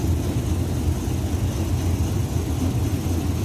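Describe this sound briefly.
Antique stationary corn sheller and the engine driving it, running at a steady speed: an unchanging low drone.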